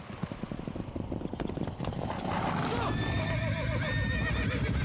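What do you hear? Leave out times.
Horse hooves clip-clopping in a quickening rhythm.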